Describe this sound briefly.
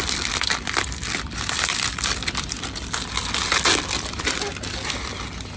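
Plastic instant-noodle wrappers and seasoning sachets crinkling and being torn open.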